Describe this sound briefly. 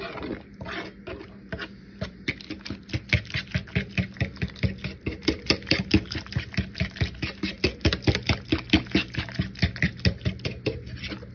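Gravy mix being stirred in a pot.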